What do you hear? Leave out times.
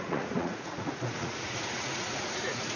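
Heavy rain pouring steadily on leaves and paving.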